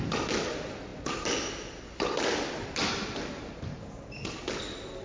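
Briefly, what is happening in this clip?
Squash rally.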